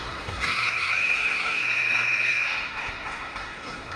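Scoreboard buzzer sounding once, a harsh, steady buzz held for about two seconds, starting about half a second in.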